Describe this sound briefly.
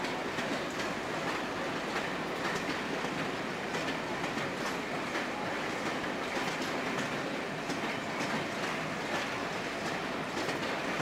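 Train of passenger coaches rolling past a station platform, a steady rumble of running gear with wheels clicking over rail joints.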